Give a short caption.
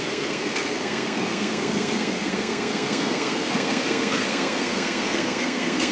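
Lego trains running on plastic track: a steady whirring and rattling from their small electric motors and wheels.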